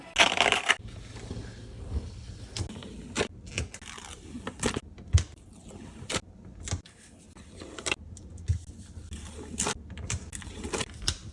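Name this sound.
label printer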